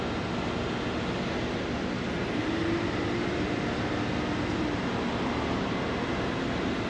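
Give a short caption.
Heavy 50-ton rotator wrecker running at close range: a steady diesel rumble and hiss.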